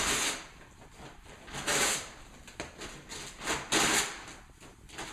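Wrapping paper being ripped and crumpled off a gift box by hand, in three rustling, tearing bursts.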